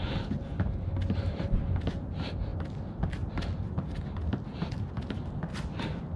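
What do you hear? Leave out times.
Sneakers scuffing and tapping on a concrete driveway in a rapid, uneven rhythm as feet are driven back and forth in mountain climbers.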